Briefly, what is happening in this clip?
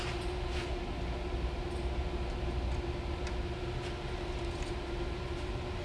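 Steady machinery hum with several steady tones in it, under scattered small clicks of a screwdriver and wire terminals being worked on a terminal block.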